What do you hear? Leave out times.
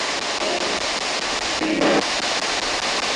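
Spirit box (sweeping radio scanner) hissing with steady static.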